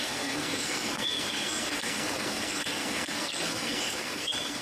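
Birds calling in short whistled notes and chirps over a steady hiss of background noise, with a few sharp clicks scattered through.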